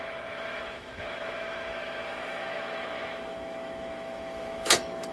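Steady buzz with a constant tone from the speaker of a 1949 Hallicrafters T-54 tube television, which is only barely picking up the sound of a weak, poorly received broadcast signal. A single sharp click sounds about five seconds in.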